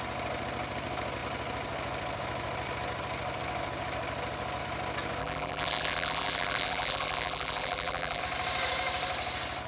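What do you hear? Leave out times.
Engine-driven homemade circular sawmill running steadily, engine drone under the hum of the spinning blade.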